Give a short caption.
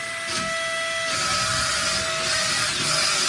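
Wall-climbing remote-control toy car's suction fan running with a steady whine over a rushing hiss, as the car climbs a wall.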